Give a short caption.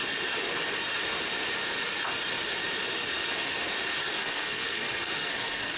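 Electric drive motor and gearbox of an RC Schlüter 1250 tractor model running with its wheels spinning off the ground: a faint steady whine over a hiss, held at a constant speed by a speed-control module.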